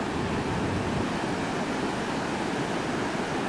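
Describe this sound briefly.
A steady, even rush of ocean surf breaking on a beach.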